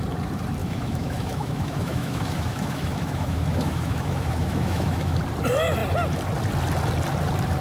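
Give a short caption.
Motorboat engine running at low speed, a steady low rumble.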